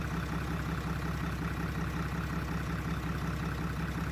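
Freshly overhauled Isuzu 6HL1 inline-six diesel engine idling steadily and smoothly, with no piston slap.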